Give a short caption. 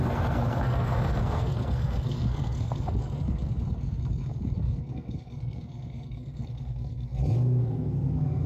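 1966 Ford Mustang's 302 V8 engine running as the car drives.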